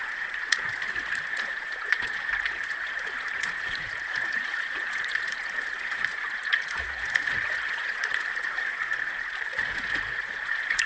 hydrophones drowned in windy sea